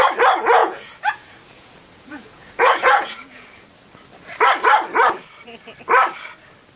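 A large dog barking in short bursts of two or three sharp barks, about ten barks in all, with short pauses between the bursts.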